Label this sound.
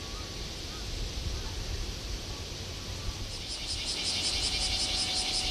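cicada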